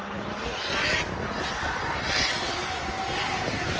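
Drift cars revving hard as they slide, with tyres squealing on tarmac; two louder squeals come about a second in and again past two seconds.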